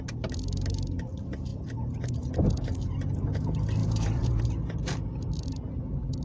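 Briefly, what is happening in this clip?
Steady road and engine noise heard from inside a moving car, with scattered clicks and rattles.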